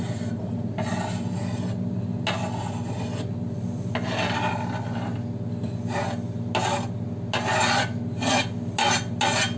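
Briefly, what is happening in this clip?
Rasping, scraping strokes of hard cheese being grated and scraped at a wooden cutting board, with clatters of plates and utensils, over a steady low kitchen hum.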